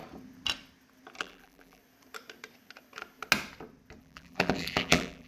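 Plastic refrigerator defrost timer handled and set down on a wooden tabletop: scattered light clicks and knocks, the loudest about three and a half seconds in and twice more about four and a half seconds in.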